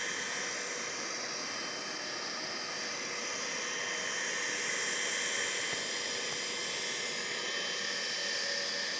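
Electric irrigation water pump running steadily: a continuous rushing whir with a thin steady whine on top.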